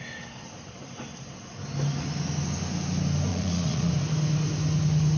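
An engine starts up about one and a half seconds in and then runs steadily with a low drone.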